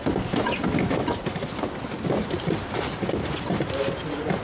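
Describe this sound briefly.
A frameless carbon cabin air filter being worked by hand into its plastic housing: irregular rustling and scraping of the pleated filter against plastic, with many small clicks and knocks.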